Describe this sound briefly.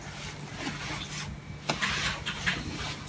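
Corrugated cardboard display box being handled by gloved hands: the dividers and panels are pushed and adjusted, giving scraping rubs and small clicks and taps.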